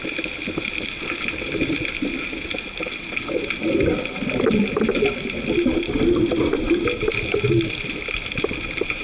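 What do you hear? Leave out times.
Underwater sound picked up by a camera in a waterproof housing.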